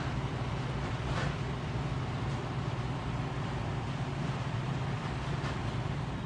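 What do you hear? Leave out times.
Reach-in freezer's condensing unit running: a steady low compressor hum under an even rush of condenser fan air, with a few faint taps. It is running to pull the box temperature down.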